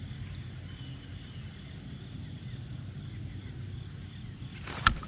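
Outdoor ambience on a kayak on a river: a steady low rumble with a faint steady high-pitched buzz. One sharp knock stands out about four and a half seconds in.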